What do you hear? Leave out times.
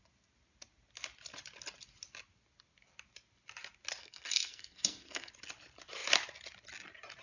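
Trading-card deck packaging being opened by hand: irregular crinkling of plastic wrap and pouch, short tearing and sharp clicks of cardboard and plastic, with a box cutter working at the tape of a clear plastic deck case.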